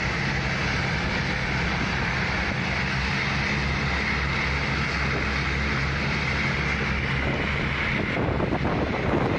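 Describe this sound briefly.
Passenger hovercraft's engines and twin ducted propellers running with a loud, steady drone as the craft leaves the shingle beach and heads out over the sea, with wind buffeting the microphone.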